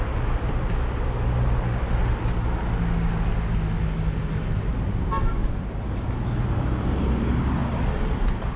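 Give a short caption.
Steady road traffic noise from passing motor vehicles, under a continuous low rumble of wind on the microphone from riding.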